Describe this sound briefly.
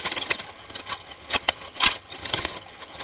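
Hand work on vehicle parts.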